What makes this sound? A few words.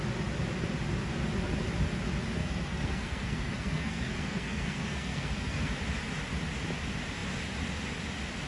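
airplane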